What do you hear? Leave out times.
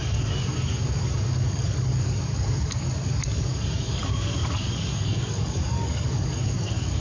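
Outdoor insect ambience: a steady high-pitched insect drone.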